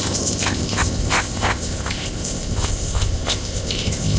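Bombil (Bombay duck) fish frying in hot oil: a steady sizzle with scattered sharp pops and crackles.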